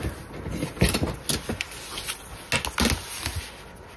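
A clear acrylic ruler being picked up and laid down on paper over a cutting mat: a few light clicks and taps of plastic, the two sharpest about three seconds in.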